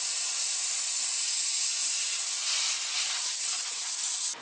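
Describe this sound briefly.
Steam cleaner gun jetting steam onto a plastic center console.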